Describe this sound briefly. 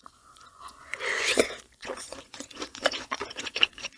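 Close-miked mouth sounds of someone eating octopus eggs.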